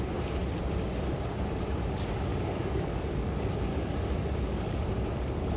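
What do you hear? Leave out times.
Boat engine rumbling steadily out on the canal.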